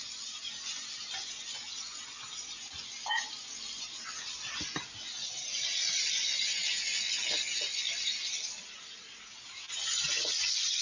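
Chicken frying in oil in a pan, a steady sizzle that comes in about five and a half seconds in, drops away for a moment near nine seconds and returns louder. A few sharp knocks and clicks come before it.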